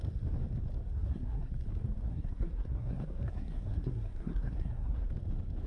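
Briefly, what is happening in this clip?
Wind buffeting the microphone of a camera on a road bicycle riding at speed: a steady, loud low rumble.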